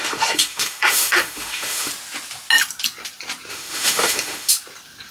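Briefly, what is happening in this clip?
Two people eating: chewing and mouth sounds, with scattered clicks of chopsticks against bowls and plates.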